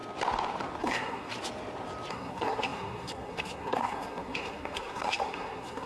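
A tennis rally on a hard court: a serve, then racket strings striking the ball back and forth, a sharp pop roughly every second and a half, with fainter clicks between.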